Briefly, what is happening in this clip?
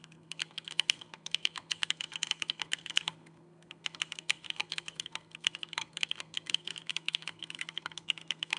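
Typing on a Frog by Geonworks mechanical keyboard with stem-lubed TTC Wind linear switches on an aluminum plate.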